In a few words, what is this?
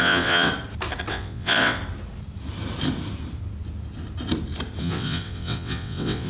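table saw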